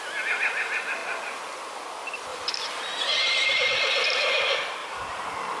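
A horse whinnying twice: a softer quavering whinny near the start, then a louder, fuller one a little past the middle.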